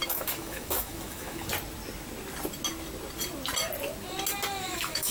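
Metal chopsticks clicking against a glass bowl while a man eats ramen noodles, with faint slurping and mouth sounds; scattered light clicks and a short pitched sound from the mouth near the end.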